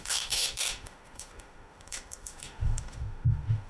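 Hands tying off the neck of an inflated latex balloon: a quick cluster of rubbing and stretching noises in the first second, then a few faint clicks.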